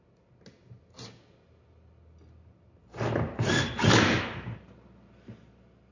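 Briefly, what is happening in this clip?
Cordless drill driving screws to mount a wooden jig to a workbench.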